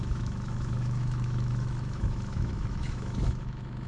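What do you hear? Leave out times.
Boat outboard motor running steadily at low trolling speed, a constant low hum.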